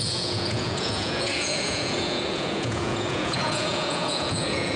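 Live basketball play in an echoing sports hall: the ball bouncing on the wooden court, trainers squeaking and players calling out.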